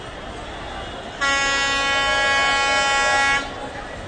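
Diesel locomotive's horn sounding one steady blast of a little over two seconds, starting and stopping abruptly, as the train approaches a crowded station platform.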